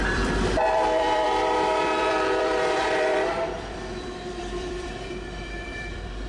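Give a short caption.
CSX diesel locomotive sounding its air horn in long blasts through the grade crossing.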